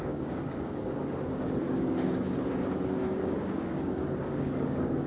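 A boat's engine running steadily out on the water: a low, even hum.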